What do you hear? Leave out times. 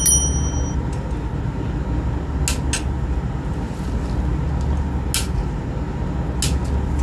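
Flush cutters snipping the excess component leads off a soldered circuit board.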